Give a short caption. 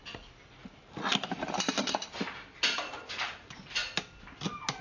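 Farrier's hand tools working a horse's hoof: a series of sharp knocks and clicks.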